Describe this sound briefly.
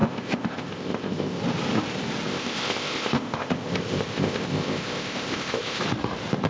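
Aerial fireworks display: a continuous barrage of shell bursts.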